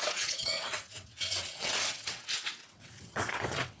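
Packaging being torn and crumpled off a newly bought tray, in irregular bursts of rustling, with a few light clinks.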